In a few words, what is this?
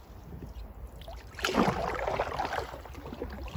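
kayak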